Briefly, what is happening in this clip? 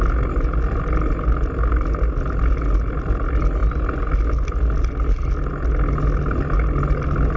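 Steady low wind rumble buffeting a bike-mounted GoPro Hero3's microphone as the bicycle rolls along the road, with road noise and a faint steady hum underneath.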